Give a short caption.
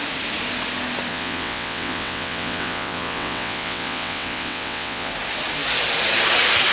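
Steady hiss of rain and traffic on a wet city street.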